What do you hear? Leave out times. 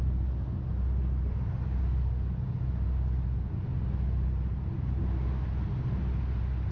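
Tour riverboat's engine droning steadily under way.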